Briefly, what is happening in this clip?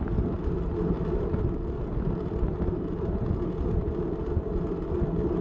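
Steady wind rumble on the microphone.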